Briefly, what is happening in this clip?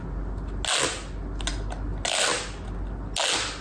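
Corrugated plastic pop tubes popping as hands work a pop-tube robot toy's legs.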